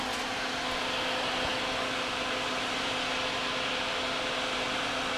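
Steady whir of a running fan, with a faint, even hum.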